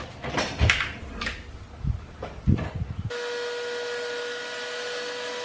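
A few scattered knocks and thumps for about three seconds. Then, after a sudden cut, a wet/dry shop vacuum runs steadily with a whining hum as it sucks up spilled coolant.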